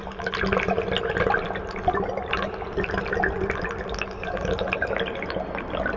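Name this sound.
water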